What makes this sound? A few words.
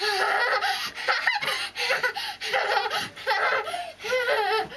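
child laughter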